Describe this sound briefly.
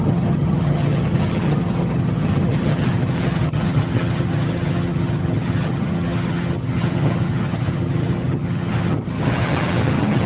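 A ferry's engines running with a steady low hum, mixed with wind buffeting the microphone and the rush of water from the boat's wake.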